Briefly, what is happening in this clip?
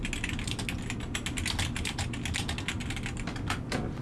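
Typing on a computer keyboard.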